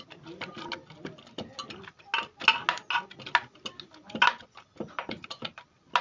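A steel tumbler pressing and mashing soft pressure-cooked carrots in a pressure cooker, with irregular clinks and knocks as it strikes the pot's base and sides.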